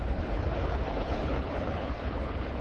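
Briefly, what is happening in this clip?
Boeing 777-300ER's twin GE90 turbofans on landing rollout: a steady low rumble.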